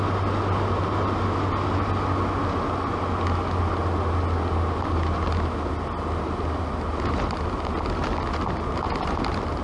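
Opel Kadett C 2.0E's 2.0-litre CIH four-cylinder engine droning steadily at cruise with tyre and road noise, heard inside the cabin. A few sharp clicks come in the second half, the loudest of them near the end.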